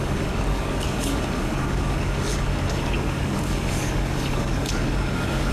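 Close-miked eating: chewing and wet mouth sounds, with a few sharp clicks of chopsticks and spoons on ceramic bowls, over a steady low hum.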